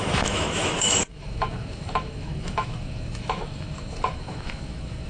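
A sharp clink of kitchenware, then faint, irregular light ticking, roughly one to two ticks a second, from a George Foreman Lean Mean Fat Grilling Machine electric contact grill. The grill is shut on sandwiches and heating up.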